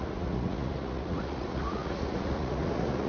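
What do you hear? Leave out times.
Ocean surf washing and breaking continuously, with wind rumbling on the microphone.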